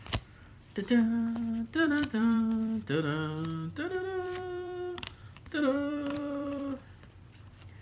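A man humming a slow, wordless tune in about six long held notes that step up and down in pitch.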